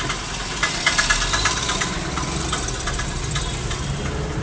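Car engine and road noise heard from inside the cabin while driving, a steady low rumble. A brief high rattling clatter comes about a second in.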